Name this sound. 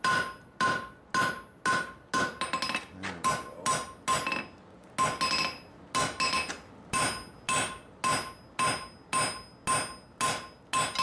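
anvil hammering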